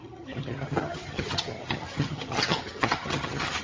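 Irregular clicks and clatter of things handled on a dining table, tableware and food packaging, under faint voices.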